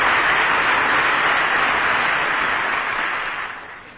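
Audience applauding, a steady crackling wash of clapping that dies away near the end, heard through a narrow-band 1960 archival recording.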